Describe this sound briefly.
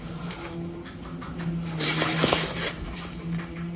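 Soft rustling and small clicks of objects being handled.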